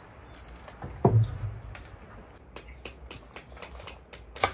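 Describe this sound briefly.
Knife chopping a red onion on a wooden cutting board.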